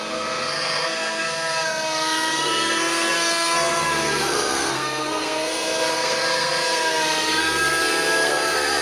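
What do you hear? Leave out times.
RC helicopter's O.S. MAX-55HZ two-stroke glow engine and rotor running hard in aerobatic flight. Its pitch dips and rises several times as the throttle and load change and the helicopter passes.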